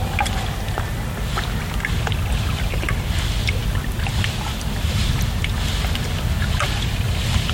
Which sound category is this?
Soundscapes > Nature